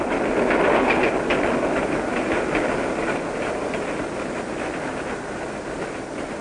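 New York City subway train passing, its wheels clacking over the rail joints. It swells to its loudest between a half and one and a half seconds in, then slowly fades to a steady, fainter running noise.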